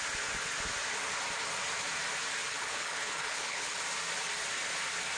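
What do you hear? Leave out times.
Water sizzling and boiling in hot ghee with fried onions in an aluminium pot, a loud steady hiss.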